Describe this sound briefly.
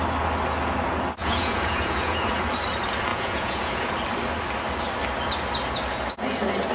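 Outdoor ambience of small birds chirping now and then over a steady hiss of background noise and a low hum. The sound breaks off briefly several times.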